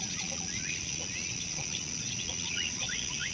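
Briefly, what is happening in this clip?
Birds calling outdoors: many short, high, downward-sweeping chirps throughout, over a steady high-pitched tone.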